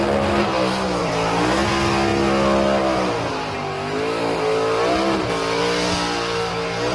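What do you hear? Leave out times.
Burnout car, a Ford XC Falcon ute, with its engine held at high revs while the rear tyres spin and smoke, the engine note rising and falling continuously as the throttle is worked, over the hiss of the spinning tyres.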